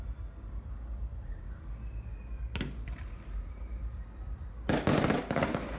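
Fireworks going off: a sharp bang about three seconds in with two quick smaller pops after it, then a louder cluster of bangs trailing into crackle about five seconds in, over a steady low rumble.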